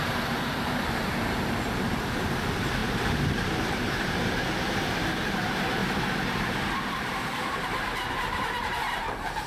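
Electric passenger train running past close by along the platform: a steady, loud rolling noise of steel wheels on the rails, easing off slightly in the last two seconds.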